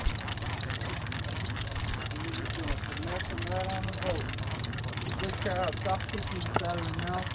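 Conventional fishing reel being cranked to bring in a hooked lake trout, with light, irregular ticking about three times a second, over the steady low hum of the boat's idling engine.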